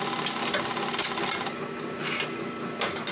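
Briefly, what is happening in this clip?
Drill press running and its twist bit cutting holes through the steel shell of a semi-truck oil filter.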